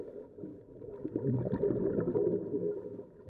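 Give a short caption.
Scuba divers' exhaled air bubbling from their regulators, heard underwater through the camera.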